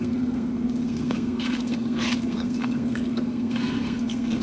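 A person chewing food, with faint clicks and scrapes of a plastic fork in a bowl, over a steady low hum.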